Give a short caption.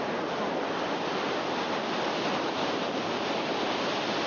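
Steady rush of surf breaking along a sandy beach, an even hiss with no pauses.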